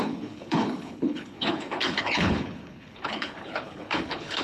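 A truck's wooden drop-side tailgate being swung up and shut by hand: a string of knocks and bangs at uneven intervals, the loudest about two and a half seconds in.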